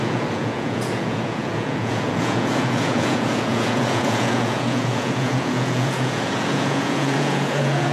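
Antique pulling tractor's engine running loud and steady, its note rising a little near the end as the tractor starts to move off.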